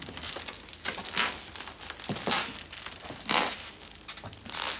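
Rustling and scuffing from people moving in their clothes and gear in a small room: a string of short scrapes and rustles, about one every second.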